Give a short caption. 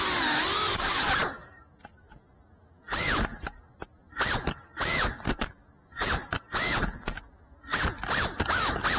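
FPV quadcopter's electric motors whining at high throttle, their pitch wavering.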